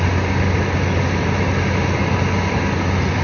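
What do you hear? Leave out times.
Shantui crawler bulldozer's diesel engine running steadily, with a reversing alarm beeping at an even pace through the first part.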